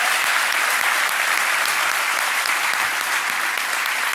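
An audience applauding steadily: a continuous wash of clapping with individual claps standing out sharply.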